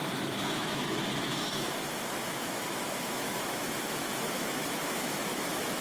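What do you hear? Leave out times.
Staged flash-flood torrent rushing down an artificial rock canyon, a loud steady roar of pouring water.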